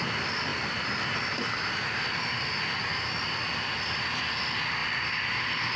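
Insects chirping in a steady high drone with a faint even pulse, over a low steady background rumble; a single sharp click about a second in.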